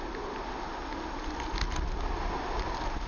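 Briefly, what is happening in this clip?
Typhoon eyewall wind gusting in waves with driving rain, and heavy wind buffeting on the microphone.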